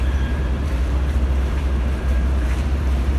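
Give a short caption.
A boat engine running steadily: a low, even drone with a slight regular pulse.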